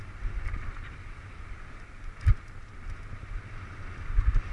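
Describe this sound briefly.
Mountain bike rolling over a rough dirt trail: a steady rumble of wind and riding noise on the microphone with a hiss over it, and scattered knocks as the bike hits bumps.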